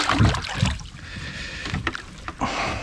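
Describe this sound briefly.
Water splashing and sloshing around a small rowing boat, with a few sharp knocks, as a netted pike is handled in the landing net at the boat's side.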